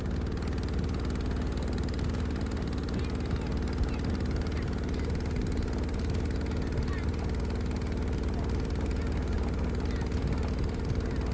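Boat engine running steadily, a constant low hum that holds the same pitch throughout.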